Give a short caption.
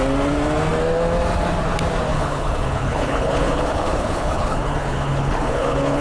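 Yamaha XJ6's inline-four engine running with no exhaust silencer, so it is loud and raw, as the motorcycle rides through traffic. The engine pitch climbs under throttle several times and drops back in between.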